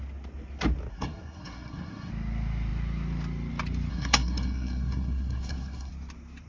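Plastic and metal clicks and knocks of a car stereo head unit being pushed into its dashboard slot, the sharpest click a little past the middle. A vehicle engine runs with a low rumble from about two seconds in and fades near the end.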